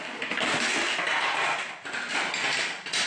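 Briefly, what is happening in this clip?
Hard plastic toy pieces clattering and knocking together in a run of irregular knocks and rattles.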